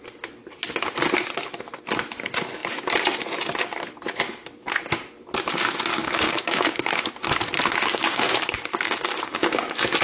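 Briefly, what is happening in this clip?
Crinkling and rustling of a sterile medical supply package being handled and opened by hand.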